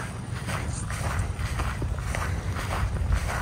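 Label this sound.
footsteps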